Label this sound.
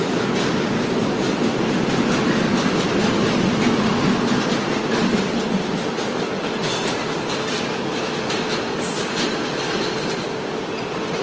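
freight train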